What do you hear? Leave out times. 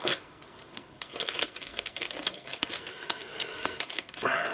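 Plastic model-kit sprues being handled: the clear-parts sprue clicks and knocks against the grey sprue, with crinkling plastic rustles.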